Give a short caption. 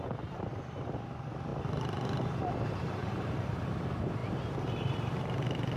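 Dense motorbike traffic heard from a moving motorbike: a steady mix of small scooter engines and road noise. Short high-pitched tones cut through a few times.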